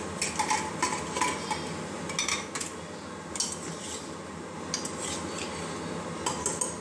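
Steel spoon clinking and scraping against a pressure cooker's weight and lid as the cooker is opened after cooking: several short bursts of metal clatter over a steady background hiss.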